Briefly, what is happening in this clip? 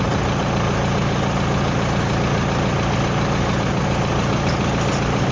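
A heavy engine running steadily.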